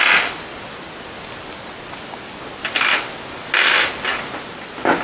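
Small metal rotary-tool parts clinking down onto a tabletop: four short clicks, the first about a quarter second in and the others about three, four and five seconds in. The one near four seconds has a slight metallic ring.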